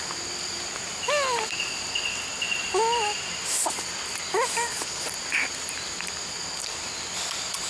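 A young monkey's short, high, squeaky calls: three brief rising-and-falling pairs of notes about a second and a half apart. Behind them runs a steady high buzz of forest insects.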